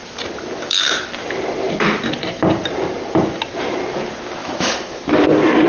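Scattered metal clicks and knocks of a 10 mm socket wrench turning the oil drain plug back into an air compressor's pump crankcase, then the wrench laid on the workbench. The clicks and knocks come louder and closer together near the end.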